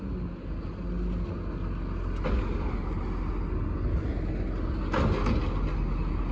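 Garbage truck's diesel engine running with a hydraulic whine as its automated side arm lifts and dumps a cart. There is a sharp knock a little under two and a half seconds in and a louder clatter a little past four and a half seconds in, from the cart banging against the truck.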